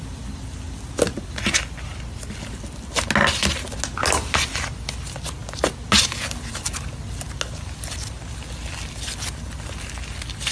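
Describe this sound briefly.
Thick fluffy slime being kneaded and poked by hand, popping and crackling as trapped air bursts out.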